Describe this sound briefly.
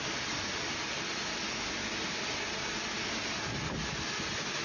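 Steady din of running machine-shop machinery and ventilation.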